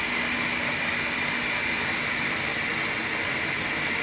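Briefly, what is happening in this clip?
Countertop blender running steadily on low, blending a tomato vinaigrette while oil is added through the lid to emulsify it.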